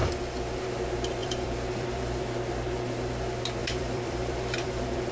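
Small sharp clicks of needle-nose pliers and a wire clip against a record-player cartridge as the red lead is pressed onto its pin. There is one click near the start, two close together about three and a half seconds in, and a few fainter ticks, over a steady hum in the shop.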